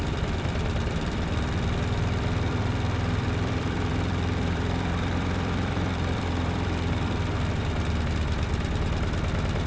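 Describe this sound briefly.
Briggs & Stratton single-cylinder petrol engine of a rotary lawnmower running steadily after a pull start, smooth but a little slow. The owner puts the slow speed down to the governor arm springs.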